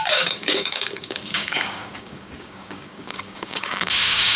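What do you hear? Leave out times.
Hawkins stainless-steel pressure cooker lid being handled and fitted: a run of metal clanks and clinks, one left ringing briefly.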